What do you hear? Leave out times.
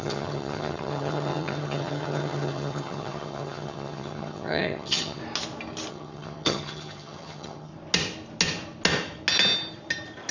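Coal forge blower running with a steady, slightly wavering hum while the steel heats in the fire.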